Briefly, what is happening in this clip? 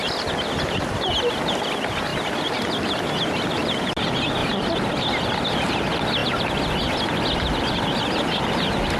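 A crowd of baby chicks and ducklings peeping continuously, many short, high cheeps overlapping.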